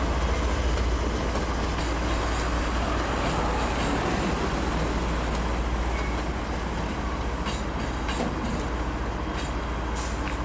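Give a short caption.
MBTA commuter rail train of bilevel coaches rolling slowly through a set of switches, giving a steady low rumble with irregular clicks as the wheels pass over rail joints and switch frogs.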